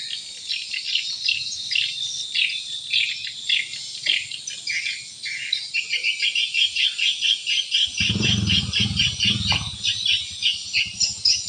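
Swiftlets chirping around a swiftlet house: a dense, rapid run of short high chirps. A brief low rumble comes in a little past the middle.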